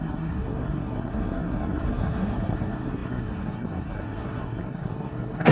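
Motorcycle engine running steadily under way, with wind and road noise. Near the end, a brief loud sound falls in pitch.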